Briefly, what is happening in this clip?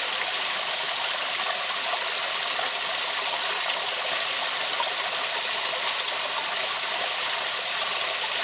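Small waterfall splashing in many thin streams over rocks into a shallow pool: a steady, unbroken rush of falling water.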